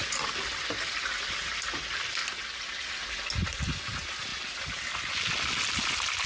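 Fish frying in hot oil in a pan on a charcoal grill, a steady sizzle. The sizzle grows louder near the end as another piece of fish is lowered into the oil. There are a couple of low thuds about halfway through.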